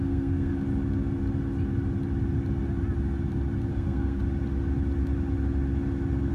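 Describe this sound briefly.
Steady drone of a Boeing 757-200 airliner's engines and airflow, heard inside the passenger cabin, with a few constant hum tones over a deep rumble.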